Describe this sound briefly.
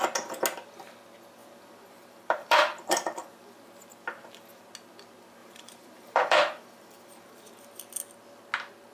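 Steel parts of a vintage Stanley No. 3 corrugated-bottom bench plane clinking and knocking against its cast-iron body and the wooden bench as the plane is taken apart.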